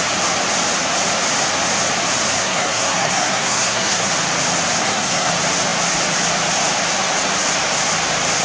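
Steady rush of water spilling over a low concrete weir into shallow water.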